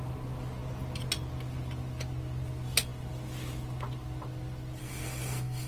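A hand tool clicking against the manual gearbox's oil plug as it is worked loose by hand: about six light, separate metallic ticks, the loudest about three seconds in, over a steady low hum.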